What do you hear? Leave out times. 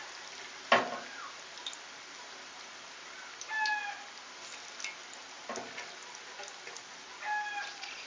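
Cabbage-onion bondas deep-frying in hot oil, a steady sizzle and bubbling.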